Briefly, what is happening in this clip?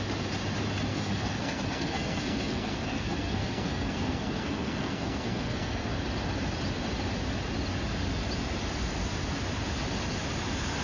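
Norfolk Southern mixed freight train's cars rolling past close by at speed: a steady, loud rumble and clatter of steel wheels on the rails.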